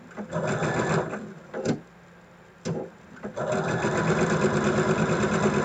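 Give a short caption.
Electric sewing machine stitching seams in quilt-block squares, in two runs.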